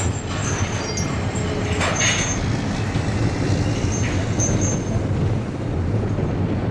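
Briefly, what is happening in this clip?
Steady low rumble of heavy machinery running, with occasional sharp metallic clanks and clinks from chains and tools being worked on a rail flat car carrying a steam locomotive.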